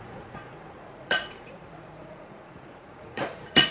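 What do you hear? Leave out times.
Metal spoon and serving dishes clinking against a glass bowl and glass plate: a few separate clinks.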